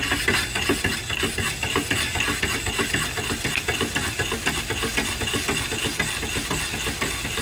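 Bailey electric pottery wheel running while about five pounds of wet clay is centered by hand: a steady low motor hum under the rubbing and squishing of hands on the spinning clay. One brief sharp click about three and a half seconds in.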